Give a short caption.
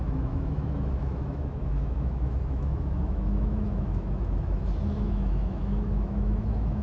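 Alexander Dennis Enviro500 MK2 double-decker bus's diesel engine heard from the lower deck, running at low speed as the bus manoeuvres slowly, its note rising and falling a little.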